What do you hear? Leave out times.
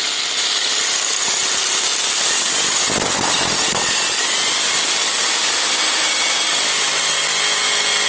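Corded rotary hammer drill boring a hole into glazed wall tile with a masonry bit, running steadily without a break.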